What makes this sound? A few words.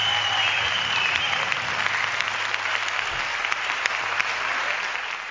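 applause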